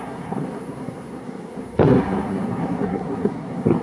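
Aerial fireworks shells bursting in the sky. A sharp boom comes about two seconds in and echoes away, then a smaller bang follows near the end.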